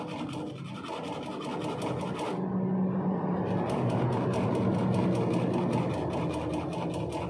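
Sandpaper scrubbed rapidly back and forth over a refrigerator pipe end, a fast, even rasping with a brief letup about two and a half seconds in, over a steady low hum. The pipe is being cleaned bright so that it will braze well.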